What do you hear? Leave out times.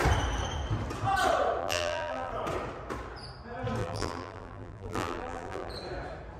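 Squash rally.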